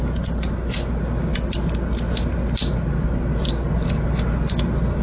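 Magnetic fidget slider being worked in the hand: its plates slide and snap together with a string of light, irregular clicks, about fifteen, the sharpest about a second in and near the three-second mark.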